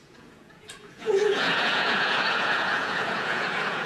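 Stand-up comedy audience laughing: after about a second of quiet, the crowd's laughter starts suddenly and carries on steadily, fading only slightly.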